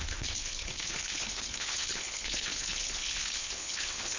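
Water gushing steadily from the end of a garden hose and splashing onto the floor, as a freeze-up blockage of ice and slush is blown out of the hose.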